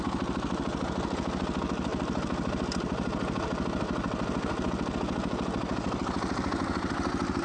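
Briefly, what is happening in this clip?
Christini all-wheel-drive dirt bike's single-cylinder engine running steadily at an even idle.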